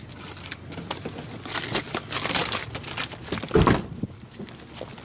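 Fast-food garbage crinkling and rustling as it is gathered up from a car's back seat, with one loud thump about three and a half seconds in.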